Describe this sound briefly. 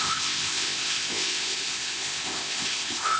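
Automatic friction welding machine running in production.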